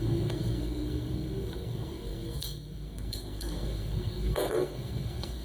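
Scissors snipping crochet yarn to cut it for fastening off: one sharp snip a little under two and a half seconds in, two fainter clicks soon after, and a short cluster of clicks near five seconds.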